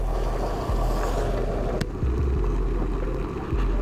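Yamaha NMAX scooter under way on a wet road: steady engine hum and wind rush on the camera microphone, with one sharp click about halfway through.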